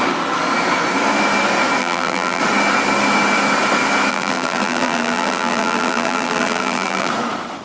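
Countertop blender running steadily, mixing a thick batter of sweet tapioca starch, eggs, oil and milk. It is switched off and winds down just before the end.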